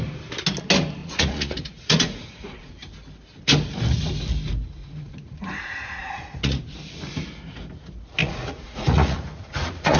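Repeated knocks, clunks and rattles of seat belt hardware and tools being worked against the bare steel door pillar of a 1955 Chevy 210 sedan, loudest in a cluster near the end.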